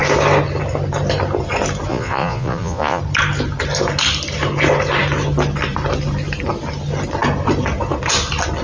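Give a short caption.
Close-miked hand-eating: fingers squishing and mixing khichuri rice with chicken curry on a steel plate, making wet squelches and small clicks.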